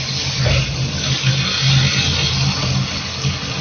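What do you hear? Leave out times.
Handheld shower head spraying a steady stream of water over a wet cat's fur and into a bathtub, rinsing it.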